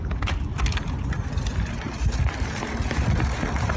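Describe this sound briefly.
Mountain bike rolling over cobblestones: a run of short clicks and rattles from the bike.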